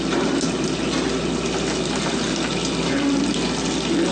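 Panko-breaded raw shrimp deep-frying in hot oil in a fryer basket: a steady sizzle with scattered crackles. The sizzling is the sign that the oil is hot enough.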